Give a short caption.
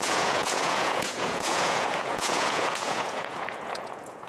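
Nico Monster Fight fireworks battery firing.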